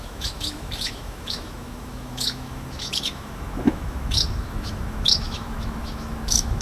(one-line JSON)
{"title": "Common house martin - Delichon urbicum", "date": "2021-07-17 12:56:00", "description": "Common house martin (Delichon urbicum) singing. Village life on a Saturday afternoon. Recorded with Zoom H2n (XY, on a tripod, windscreen) from just below the nest.", "latitude": "46.18", "longitude": "16.33", "altitude": "203", "timezone": "Europe/Zagreb"}